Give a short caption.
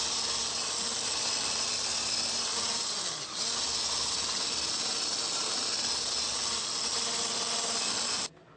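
Electric hand mixer running steadily.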